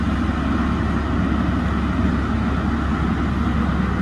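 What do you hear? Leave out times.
John Deere 848L-II skidder's diesel engine running steadily under load as the machine climbs a skid trail dragging a turn of about four logs, growing a little louder as it comes closer.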